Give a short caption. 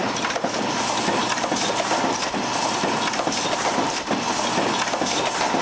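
Paper-converting production machinery running: a steady, dense mechanical clatter of fine rapid clicks.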